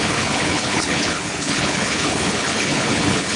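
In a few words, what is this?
sewing machine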